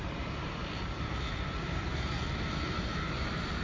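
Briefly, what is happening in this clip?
Steady hum of busy street traffic, a constant wash of engine and road noise with no single vehicle standing out.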